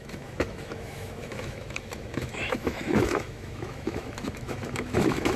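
Plastic clicks and knocks from a Toyota RAV4's open glove box being handled by hand, with louder knocks about halfway through and near the end.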